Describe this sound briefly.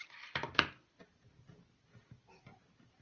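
Scattered handling noises from working a twisted rope ring with a hot glue gun on a table.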